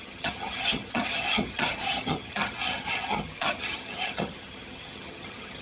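About ten sharp clicks and scrapes of a painting tool against a plate used as a paint palette while paint is mixed and picked up, spread between about a half and four and a half seconds in.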